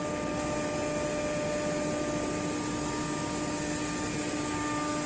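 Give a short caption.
Motion Master 5-axis CNC router running, its 10 HP Colombo spindle giving a steady whine over a loud rushing noise.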